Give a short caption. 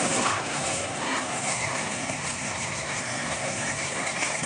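Lowrider cars' engines running as they cruise slowly past, over a steady haze of street noise.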